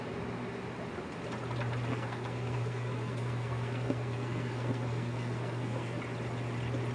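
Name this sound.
hum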